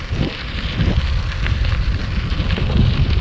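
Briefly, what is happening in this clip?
Wind buffeting the microphone of a moving bicycle over the steady rumble of its tyres rolling on a paved trail.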